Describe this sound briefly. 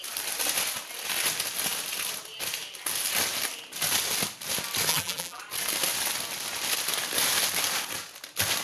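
Clear plastic wrapping crinkling and rustling as hands pull it off a backpack.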